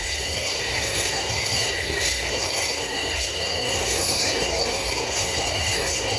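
Remote-control model excavator's motor whining faintly as it works the arm and bucket, its pitch rising and falling again and again with the changing load.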